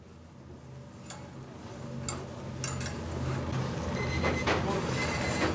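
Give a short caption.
A quick run of about ten sharp clicks or taps, fading as they go, over a steady low hum.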